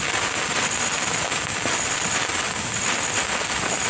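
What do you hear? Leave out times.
A 36-inch gold sparkler burning: faint steady fizzing, dotted with many small crackles and an occasional sharper pop.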